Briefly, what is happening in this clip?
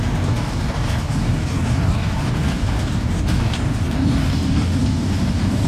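EL2 electric locomotive running along the track, heard from on board: a continuous low rumble and hum.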